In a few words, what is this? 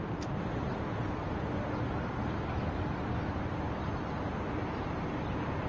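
ambience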